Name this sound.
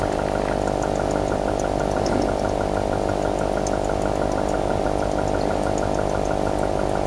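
electrical hum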